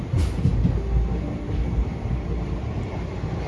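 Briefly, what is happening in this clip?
Indian Railways passenger coach running at speed, heard from inside: a steady rumble of wheels on track.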